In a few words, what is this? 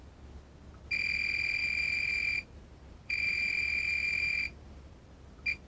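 multimeter beeper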